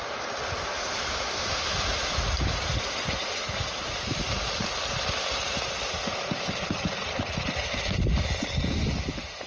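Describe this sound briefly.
Hot aluminum ingot quenched in a bucket of water.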